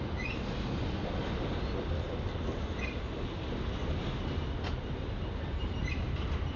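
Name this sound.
freight train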